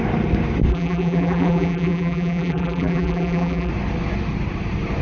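Wind buffeting the microphone: a steady low rumble, broken by two short thumps, about half a second in and about two and a half seconds in.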